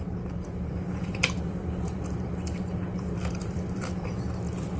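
A person chewing battered fried chicken with the mouth closed, with small wet ticks and two sharp crunchy clicks, one about one and a half seconds in and one near the end. A steady low hum runs underneath.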